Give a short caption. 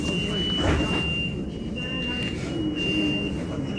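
Bombardier Flexity Outlook tram standing at a stop.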